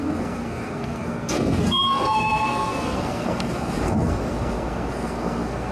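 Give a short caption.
Odakyu 3000 series electric commuter train running, heard from the front of the train.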